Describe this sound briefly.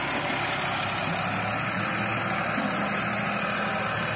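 Farmtrac 65 diesel tractor engine running steadily under heavy load while pulling a trolley fully loaded with logs.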